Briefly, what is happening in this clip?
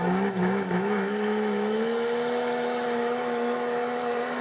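Pickup truck engine at full throttle pulling a weight-transfer sled down a dirt track.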